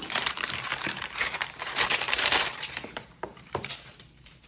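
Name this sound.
plastic bag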